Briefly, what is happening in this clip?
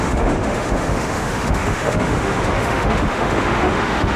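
Dense aerial fireworks barrage: a continuous rumble of many overlapping shell bursts and crackles.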